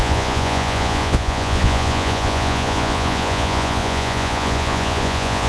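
Steady rushing noise of wind on the microphone, with an uneven low rumble and a few light knocks, one a sharp click about one and a half seconds in.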